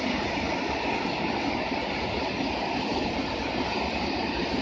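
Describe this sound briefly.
Class 66 diesel freight locomotive (EMD two-stroke V12) approaching and passing.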